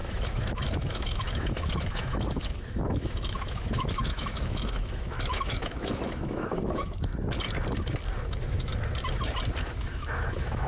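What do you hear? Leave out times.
Wind rush and rattling of a downhill mountain bike's tyres and frame over a rough dirt trail, a steady noisy rumble full of small clatters.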